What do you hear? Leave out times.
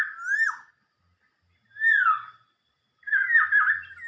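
Black-naped oriole (kepodang emas) calling in three phrases of slurred, whistled notes.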